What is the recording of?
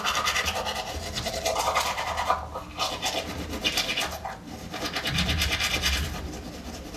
Sound effects > Human sounds and actions
HMNMisc brushing teeth MPA FCS2
Person brushing teeth